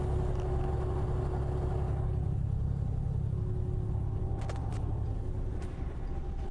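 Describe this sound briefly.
Semi truck's diesel engine and road noise heard from inside the cab at highway speed: a steady low rumble with a faint constant hum.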